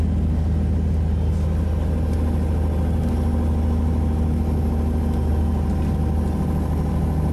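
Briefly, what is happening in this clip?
Beechcraft Bonanza V35's flat-six piston engine and propeller running at low power after landing, heard from inside the cabin as a steady low drone.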